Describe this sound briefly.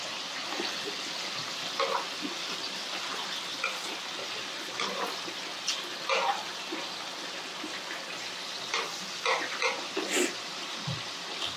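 Sliced duck sizzling steadily in a pan as it grills in its own juices.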